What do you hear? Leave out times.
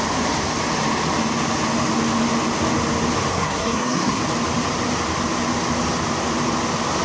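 Montreal Metro AZUR (MPM-10) rubber-tyred train running at speed through a tunnel, heard from inside the car: a loud, steady rumble of tyres and running gear with a constant hum over it.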